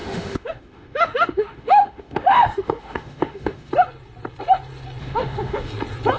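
A dog barking and yelping in quick, short calls, several a second, with a low steady hum underneath in the second half. At the very start comes the fading end of a loud squeal, the baby giant panda's sneeze.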